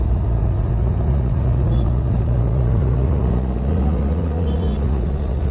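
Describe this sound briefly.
Diesel engine of a Case backhoe loader working under load close by as it pushes earth with its front bucket. Its revs rise and fall several times.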